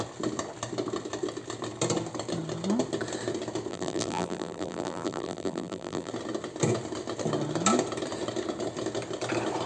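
Pot of salted water at a rolling boil on an electric hob with eggs in it, bubbling and rattling steadily. A few sharp knocks come through, one about one and a half seconds in and two more about six and a half and seven and a half seconds in.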